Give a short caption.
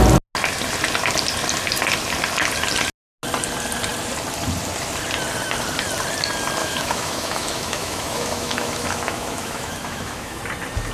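Chapssal doughnut balls of glutinous rice dough frying in hot oil: a loud, steady sizzle over a low hum. After a cut it drops to a quieter stretch with scattered clicks and taps.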